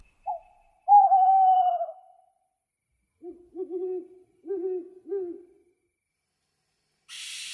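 Three owl calls one after another. First a loud, single falling call about half a second in. Then a run of about six deep great horned owl hoots around the middle, and near the end a harsh, hissing barn owl screech lasting about a second.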